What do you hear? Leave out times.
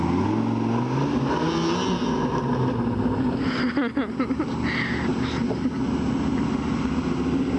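Dodge Ram pickup's 8.0-litre V10 engine pulling steadily as the truck climbs a steep dirt hill.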